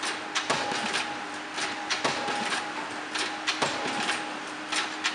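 A piling rig's hammer driving a precast concrete pile: four heavy blows, about one every second and a half, with lighter clicks between them. A steady machine hum from the rig runs underneath.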